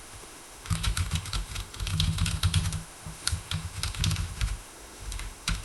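Typing on a computer keyboard: quick runs of key clicks, starting about a second in.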